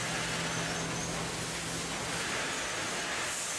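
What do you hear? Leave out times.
Bag-packing line machinery running.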